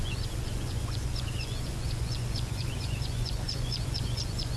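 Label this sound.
bird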